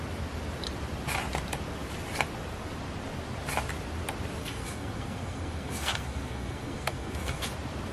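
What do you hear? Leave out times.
Pages of a photobook being turned by hand.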